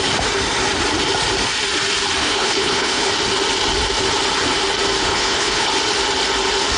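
Carrots, potatoes and peas cooking in an open aluminium pressure cooker, giving off a steady, even hiss, with a faint steady hum underneath.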